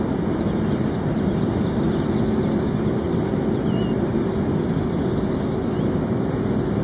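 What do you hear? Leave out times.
Outdoor ambience.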